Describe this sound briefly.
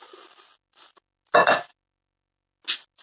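Knife and fork clinking against a plate.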